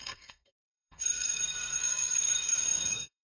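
A bell rings steadily for about two seconds, starting a little over half a second in and cutting off suddenly.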